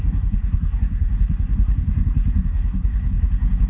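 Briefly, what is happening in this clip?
A vehicle engine idling: a steady low throb with a fast, even pulse that does not change.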